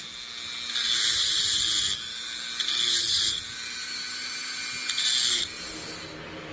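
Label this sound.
rotary tool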